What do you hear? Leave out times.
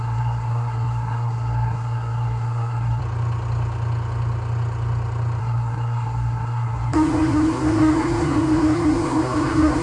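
Gradall excavator's engine running at a steady idle with an even low pulse.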